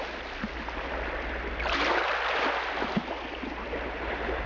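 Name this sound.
boat wake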